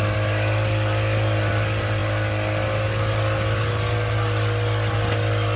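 Tourist boat's engine running steadily under way, a loud, even low drone with a few steady higher tones over it.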